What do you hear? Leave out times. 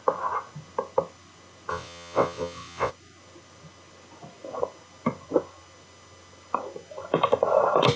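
Scattered light clicks and taps.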